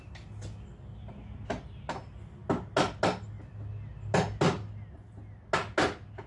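Hammer tapping at a door hinge: about eleven sharp taps, mostly in quick pairs a quarter second apart, with short pauses between the pairs.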